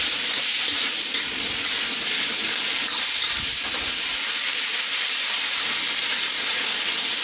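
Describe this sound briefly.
Marinated chicken pieces sizzling in a hot seasoned wok, a steady hiss, while a metal wok spatula scrapes and clinks against the wok as it stirs them.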